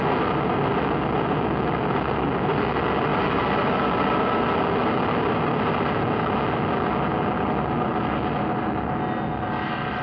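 Electric guitar fed through delay, reverb and looper pedals and a Korg Kaoss Pad, producing a loud, steady drone of distorted noise with no clear notes. It fades slightly near the end.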